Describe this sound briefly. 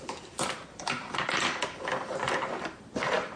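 Hard plastic toy parts clicking and clattering on a wooden table as they are handled, closed up and set down, in irregular knocks and clicks.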